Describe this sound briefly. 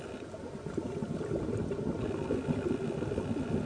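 Scuba regulator breathing heard underwater: a short hissing inhale.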